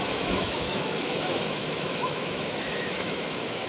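Sea waves breaking and washing into the shallows: a steady, loud rush of surf.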